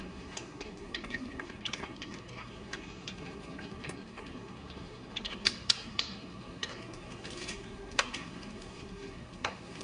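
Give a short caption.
Cooking at the stove: scattered clinks and knocks of a metal saucepan, lid and utensils over a steady low hum.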